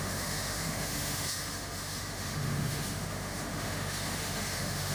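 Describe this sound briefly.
ODB 650 leaf vacuum running steadily at working speed, its engine and fan drawing raked dry leaves up through the intake hose and blowing them into the truck box.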